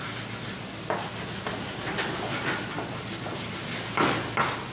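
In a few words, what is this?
chalk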